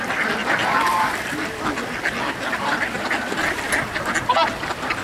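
A large flock of mallard ducks quacking, many calls overlapping into a continuous clamour, with a couple of brief, clearer calls standing out.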